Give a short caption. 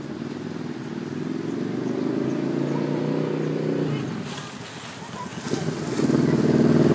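Motorcycles riding past one after another, their engines growing louder as they approach.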